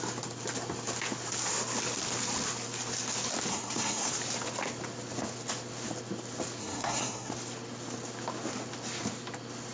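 Puppies pawing, scratching and chewing at a cardboard box: a run of scrapes, rustles and sharp taps on the cardboard, with one sharp knock about six and a half seconds in.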